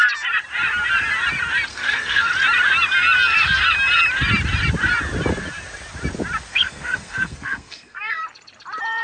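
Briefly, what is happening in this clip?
A flock of birds calling over and over, many short rising-and-falling cries overlapping.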